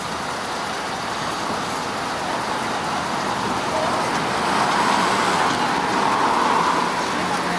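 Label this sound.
traffic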